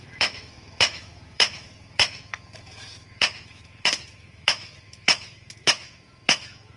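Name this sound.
hammer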